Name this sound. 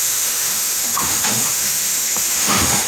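room noise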